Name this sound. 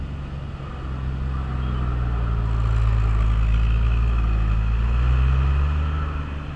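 forklift engine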